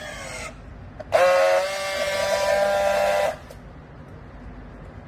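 Battery-powered handheld strapping tool running its motor on a plastic bale strap: a short burst whose pitch falls as the strap draws tight, then a louder steady whine lasting about two seconds as it tensions and seals the strap.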